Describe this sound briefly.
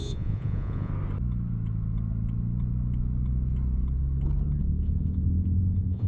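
BMW Z4 convertible's engine and exhaust heard from the open cabin, running under way.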